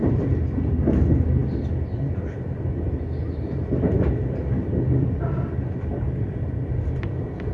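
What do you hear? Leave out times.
Intercity train running noise heard from inside a carriage as it slows into a station.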